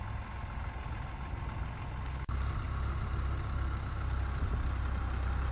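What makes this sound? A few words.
tractor engine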